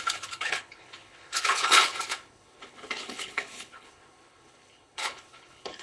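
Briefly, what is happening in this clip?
Poles, pipes and sticks of junk being shifted about in and around a plastic crate, clattering and clinking on and off with several loud knocks.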